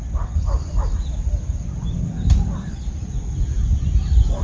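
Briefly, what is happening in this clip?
Rural ambience.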